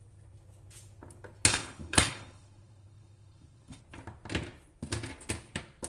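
Broken washing-machine suspension rods, thin steel rods with coil-spring dampers, handled and set down on a wooden tabletop. There are two loud thunks about two seconds in, then a run of lighter knocks and clinks.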